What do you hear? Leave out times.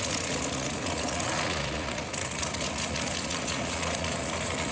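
Car doing a burnout: the engine is held at high revs with the tyres spinning.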